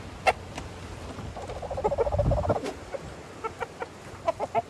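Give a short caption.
Chickens clucking.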